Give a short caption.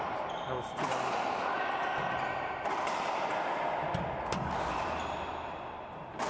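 Racquetball doubles rally.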